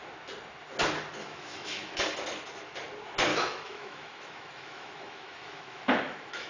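Steel kart lift trolley and the go-kart chassis on it clunking and rattling as the kart is tilted over: four sharp metal knocks, the first three about a second apart, then one more near the end.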